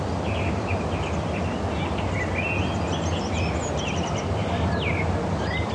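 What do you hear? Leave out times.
Songbirds chirping and trilling on and off over a steady low rumble of travel noise from the moving vehicle.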